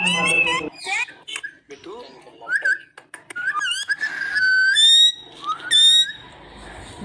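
Rose-ringed parakeet whistling and chirping. A long high whistle slowly falls in pitch, then comes a run of short chirps and squeaky calls mixed with sharp clicks.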